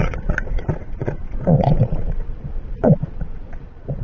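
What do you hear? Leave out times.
Muffled water gurgling and bubbling around an underwater camera, coming in irregular surges.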